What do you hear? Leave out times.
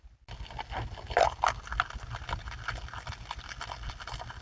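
Water in a 12-volt stainless electric cup crackling and ticking with many small bubble pops as it heats toward the boil.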